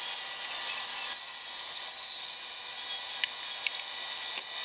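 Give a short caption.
Portable band sawmill cutting a cherry log to take off the first slab: a steady high whine of several fixed tones.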